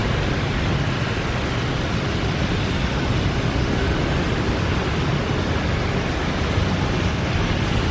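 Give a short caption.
Airbus A321 jet engines at takeoff thrust as the airliner lifts off and climbs away.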